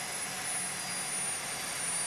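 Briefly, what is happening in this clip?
Small gas-turbine engine of a large radio-controlled EC135 model helicopter, giving a steady high whine.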